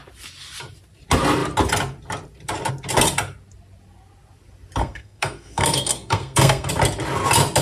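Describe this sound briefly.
A pot of pasta soup boiling and bubbling steadily while a wooden spoon stirs it, with a few sharp knocks of the spoon against the pot.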